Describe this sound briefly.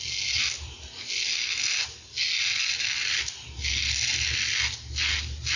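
Merkur 34C double-edge safety razor with a Voskhod blade scraping through two days' stubble under lather. Some longer strokes come first.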